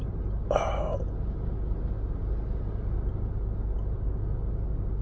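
Steady low background rumble, with a faint click at the start and a short breath about a second in.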